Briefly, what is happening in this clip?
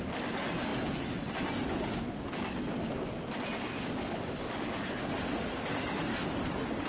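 Double-stack container train of well cars rolling past at speed: a loud, steady rumble of wheels on rail, broken by repeated clacks as the wheels cross rail joints.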